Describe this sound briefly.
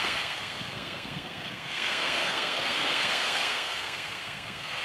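Small waves washing onto a sandy beach.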